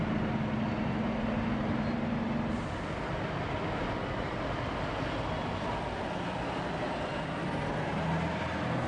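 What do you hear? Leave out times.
A Scania P280 fire engine's diesel engine runs as the truck pulls out of its bay.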